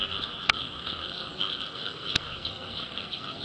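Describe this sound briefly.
A chorus of many frogs calling together in dense, rapid pulsing croaks.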